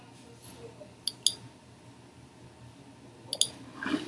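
Two pairs of quick computer mouse clicks, one about a second in and one near the end, with near silence between them.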